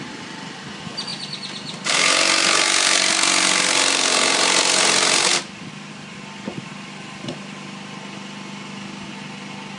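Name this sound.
power drill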